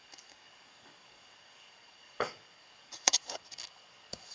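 Thin plastic bag worn around a kitten's body crinkling and rustling as she shifts in it: one sharp rustle a little past halfway, then a quick run of crackles and clicks, the loudest about three seconds in, and a softer rustle near the end.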